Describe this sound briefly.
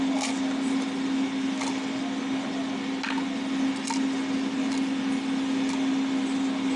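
Scattered light clicks and taps of chillies and other ingredients being dropped into a plastic blender jar, over a steady low hum.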